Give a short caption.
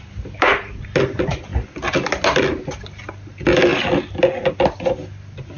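Scattered light clicks, taps and knocks of fruit being handled on a wooden table as blueberries are tipped from a plastic colander onto a plate and spread out.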